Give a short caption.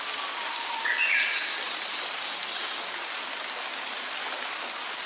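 Steady rain falling on forest foliage.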